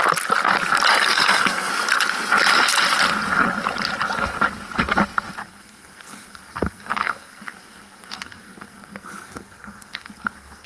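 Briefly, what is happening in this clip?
Seawater sloshing and splashing around a bodyboard and its board-mounted camera, with scattered knocks and clicks.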